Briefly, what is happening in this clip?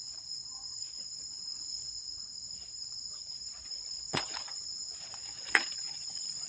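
Steady, high-pitched drone of a forest insect chorus. Over it come the rustle of dry leaf litter and several sharp clicks and snaps as hands pick mushrooms from the forest floor.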